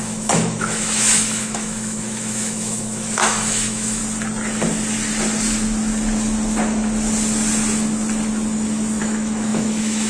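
Hands kneading crumbly cornmeal dough in a plastic bowl: soft rubbing and squeezing, with a few light knocks, the sharpest about three seconds in, over a steady low hum.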